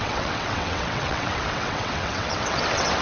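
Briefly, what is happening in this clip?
Shallow creek running over a stony bed.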